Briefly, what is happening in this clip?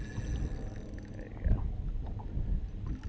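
Wind rumbling on the microphone aboard a small fishing boat.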